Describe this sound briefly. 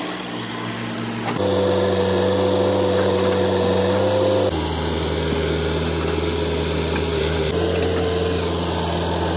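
Diesel engines of farm tractors and a JCB backhoe loader running steadily, heard as short clips one after another.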